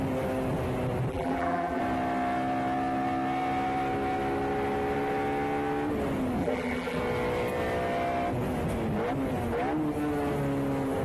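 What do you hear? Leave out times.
Honda Civic FD2 Type R's K20A inline-four engine at high revs under hard acceleration on a race lap, heard from inside the cabin.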